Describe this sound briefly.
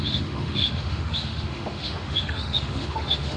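Ducklings peeping.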